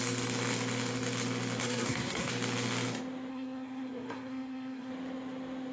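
Electric arc welding a nut onto 1-inch threaded rod: the arc runs with a steady hiss and hum, then cuts off sharply about two and a half seconds in. A quieter steady hum remains after it.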